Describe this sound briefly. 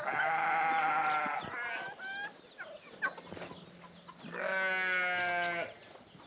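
Roosters crowing.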